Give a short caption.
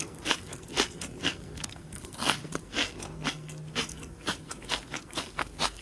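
Close-miked chewing and biting of grilled meat: pieces of sirloin steak and a grilled chicken chop, with many small irregular wet clicks of mouth and teeth.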